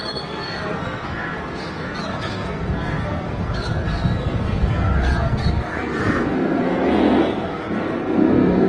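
Crows cawing again and again, about once a second, over steady open-air background noise. In the second half a low rumble swells up twice and is the loudest part.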